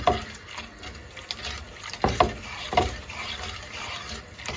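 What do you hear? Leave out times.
A coated wire whisk beating a milk and egg-yolk mixture in a nonstick pot: its wires click and scrape against the pan in quick runs of strokes, with the liquid sloshing, and short pauses between the runs.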